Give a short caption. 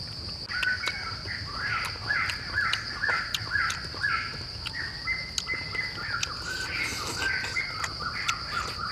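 Forest ambience: birds calling in quick repeated notes over a steady high-pitched hum, with occasional short clicks.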